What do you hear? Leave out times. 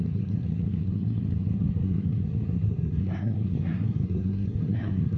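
Benelli TNT 249S's 249 cc parallel-twin engine idling steadily through an aftermarket custom exhaust, holding one even pitch with no revs.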